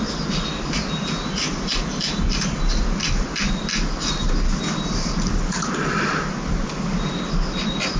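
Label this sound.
hand tool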